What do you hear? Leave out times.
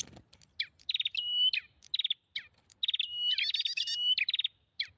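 Prenjak (small prinia-type warblers) calling in fast, busy bouts of sharp, chattering notes, repeated over and over with only brief pauses, played as a trapping lure call.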